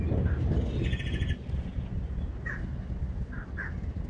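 Birds chirping: a short, rapid trill about a second in and a few brief high chirps later, over a steady low background rumble.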